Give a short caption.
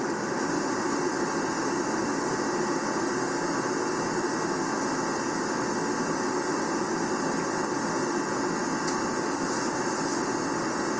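A steady, unbroken machine drone from a motor or blower running continuously, with no change in pitch or level.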